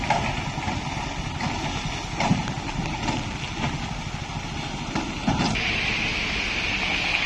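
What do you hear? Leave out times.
Diesel lorry engines running at low speed as heavy trucks crawl through water-filled potholes, with a steady rumble and road noise.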